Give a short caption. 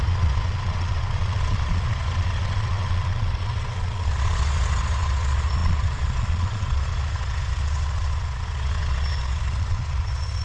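Tractor diesel engine running steadily with a constant low hum.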